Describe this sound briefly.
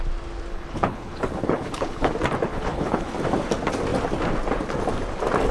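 Wooden bridge planks clattering and knocking under a Fiat Ducato camper van's tyres as it drives slowly across, over a low rumble.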